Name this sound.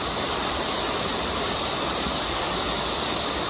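cicadas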